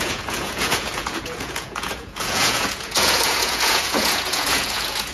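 Wrapping paper and gift packaging rustling and crinkling, with a louder stretch of crinkling starting about three seconds in.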